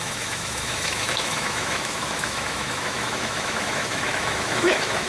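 A large breaded chicken breast cutlet deep-frying in about 2 cm of hot oil in an iron frying pan. The oil sizzles steadily with fine crackles, building slightly as it bubbles hard around the freshly added cutlet.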